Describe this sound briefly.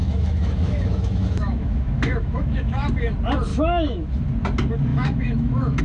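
Drag race car's engine idling steadily, heard from inside the cockpit, with the driver's muffled talk over it.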